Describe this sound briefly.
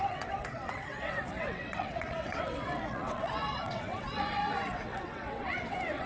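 Spectators at a track relay talking and calling out over one another.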